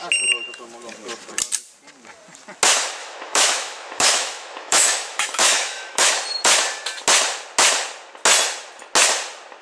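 Pistol shots fired in steady succession, about one every two-thirds of a second, a dozen or so from about a third of the way in, each with a short ringing tail. Before them, voices and a brief high beep.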